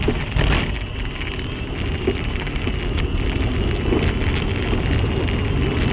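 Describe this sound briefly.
A vehicle on the move: a steady low rumble of road and engine noise with scattered small knocks and rattles, and no crash impact.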